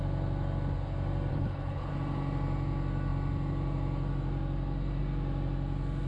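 Genie S-60 boom lift's engine running steadily, heard up close to its inline electric fuel pump, which is buzzing along. The engine is running smoothly and the pump is working.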